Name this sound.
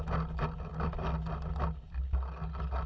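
paintball marker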